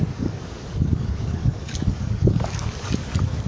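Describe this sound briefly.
Wind buffeting the phone's microphone in gusts, over the wash of sea surf.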